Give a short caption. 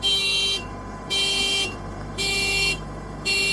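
GAM combine harvester's engine running.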